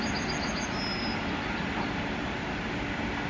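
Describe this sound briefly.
Electric train running on the track, a steady rumble that slowly fades.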